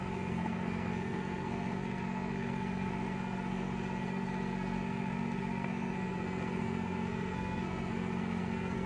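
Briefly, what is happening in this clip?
Nissan N220 mini excavator's engine running steadily.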